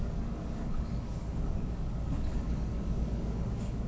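Inside a NefAZ-5299 low-floor city bus under way: the steady low rumble of its engine and road noise, with a few faint ticks and rattles from the body.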